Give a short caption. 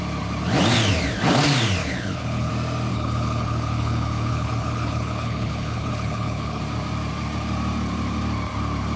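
Triumph Street Triple 675R's 675 cc inline three-cylinder engine idling steadily.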